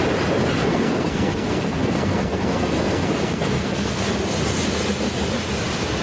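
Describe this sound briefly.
Freight train's cars (tank cars, covered hoppers, gondolas, boxcars) passing close by: a steady rumble of steel wheels rolling on the rails.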